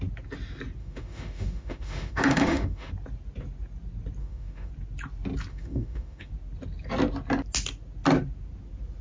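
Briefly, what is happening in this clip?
Close-miked mouth sounds of a person chewing lobster and rice: a steady run of small wet clicks and smacks.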